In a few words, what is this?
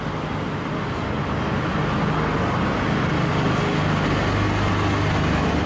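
rumble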